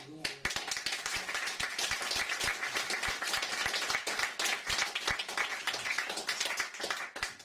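Small audience applauding. A burst of clapping starts about half a second in, holds steady, and stops just before the end.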